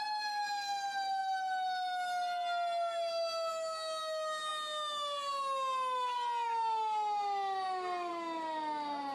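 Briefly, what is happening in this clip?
Fire truck siren.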